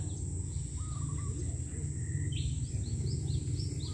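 Outdoor ambience: a steady low rumble and a steady high hiss. From about halfway through, a bird calls in a quick run of short, high chirps, about three or four a second.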